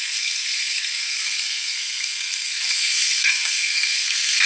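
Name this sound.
hiss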